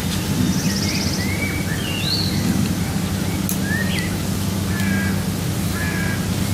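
Birds calling: a scatter of short whistled notes that rise and fall, with a brief buzzy trill near the start, over a steady low hum. A single sharp click sounds about three and a half seconds in.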